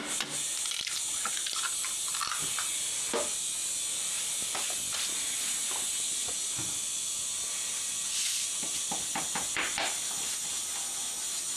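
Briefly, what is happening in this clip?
Scattered knocks and clicks of kitchen things being handled, with eggs going into the steel bowl of a food processor, over a steady high hiss.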